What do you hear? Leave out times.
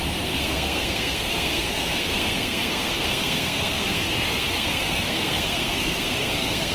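Swollen mountain river rushing in fast whitewater rapids: a steady, even roar of water.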